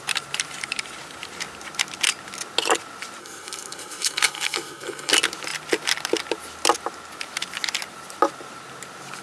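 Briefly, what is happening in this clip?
Plastic pieces of a MoYu Weilong 3 speedcube clicking and clacking as the cube is taken apart by hand and its edge and corner pieces are pulled out and set down. The clicks come at irregular intervals.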